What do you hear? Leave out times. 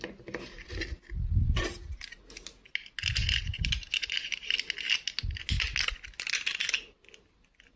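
Hands handling small plastic dolls and their snap-on plastic gowns: irregular rustling and plastic clicks and rattles.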